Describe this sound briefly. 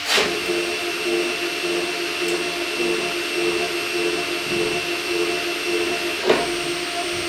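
Hybrid stepper motors driving a home-built CNC milling machine's Y axis: a steady whine of a few pitches.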